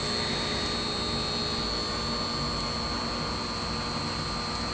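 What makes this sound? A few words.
hum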